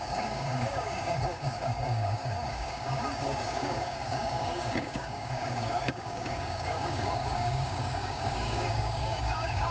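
Car FM radio tuned to 106.5 picking up a weak, distant station: a garbled broadcast voice buried in static and interference, over the low rumble of the car.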